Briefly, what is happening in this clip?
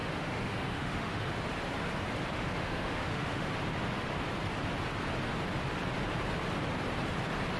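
Steady rushing of running water, a waterfall or mountain stream, growing gradually louder.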